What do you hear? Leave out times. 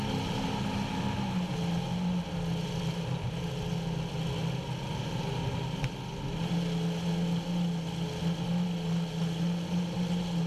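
Skater 368 Supercat offshore racing catamaran's engines running hard at racing speed, heard from inside the enclosed cockpit, with a constant rush of wind and water over the hull.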